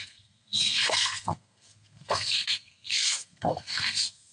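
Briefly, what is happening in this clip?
Large sheets of scrapbooking paper being flipped over and laid down by hand.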